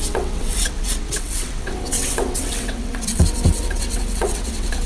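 Black marker scratching on paper in quick, short hatching strokes, faint, with two soft low thumps about three and a half seconds in.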